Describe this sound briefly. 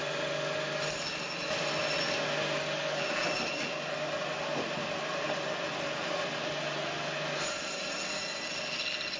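Braher Medoc band saw running with a steady motor hum while its blade cuts through fish, a continuous rasping, hissing cut noise that swells and eases several times. The low hum drops away late on while the cutting noise carries on.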